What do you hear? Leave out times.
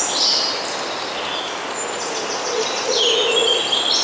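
Woodland birdsong: several small birds chirping and singing in short high phrases scattered throughout, over a steady faint hiss, with a softer, lower call now and then.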